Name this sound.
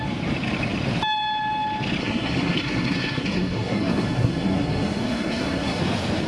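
train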